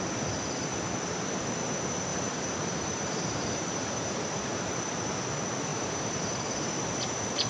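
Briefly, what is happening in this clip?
Outdoor ambience.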